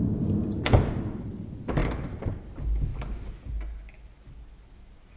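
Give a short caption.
LEGO bricks being handled and pressed together: a quick, irregular run of small hard plastic clicks and taps.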